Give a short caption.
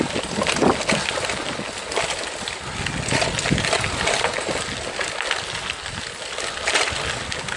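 Bicycle ridden slowly uphill on a gravel track: tyres crunching, with frequent small knocks and rattles from the bike and wind on the microphone.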